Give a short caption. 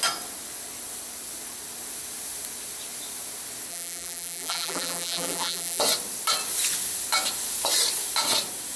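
Chicken, garlic and green onion sizzling in a dry steel wok with no oil, a steady hiss broken by a few single clacks of a metal wok spatula.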